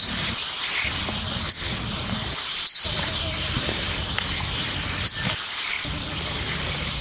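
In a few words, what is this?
bird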